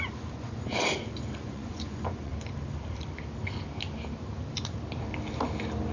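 A toddler chewing a mouthful of broccoli, with small wet mouth clicks and smacks, and a short rush of noise about half a second in.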